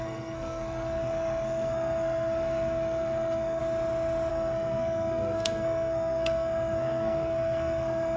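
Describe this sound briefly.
Carell Comac CNC angle roll running under power: a steady machine hum with a held mid-pitched whine.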